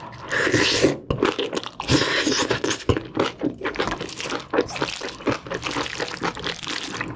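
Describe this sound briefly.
A spoon mixing bibimbap in a stainless steel bowl: rice, kimchi, tuna and gochujang give wet, sticky squelching, with rapid small clicks of the spoon against the metal.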